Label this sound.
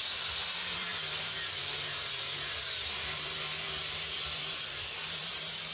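angle grinder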